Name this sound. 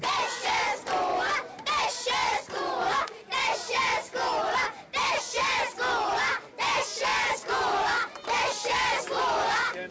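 children chanting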